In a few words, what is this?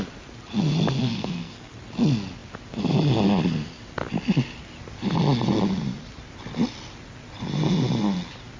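baby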